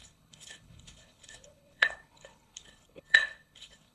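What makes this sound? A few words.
mortar and pestle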